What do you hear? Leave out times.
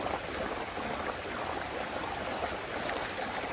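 Water swirling and rushing down a whirlpool vortex, a steady flowing-water noise, with a few short clicks now and then.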